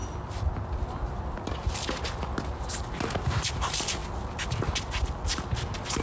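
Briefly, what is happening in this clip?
Tennis rally on a hard court: sharp knocks of a ball struck by strings and bouncing on the court, with shoe steps and scuffs between them.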